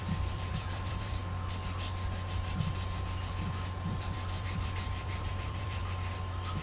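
Fine nail file (emery board) rubbed in quick, short strokes against a graphite pencil's lead, sanding it to a tapered point. The scratching stops briefly three times as the pencil is turned.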